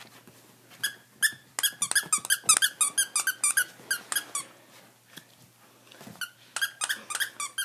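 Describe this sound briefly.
Squeaker inside a fabric plush dinosaur toy squeaking as a puppy bites and chews it: three runs of rapid squeaks.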